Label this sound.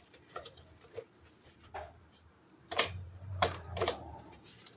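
hand tools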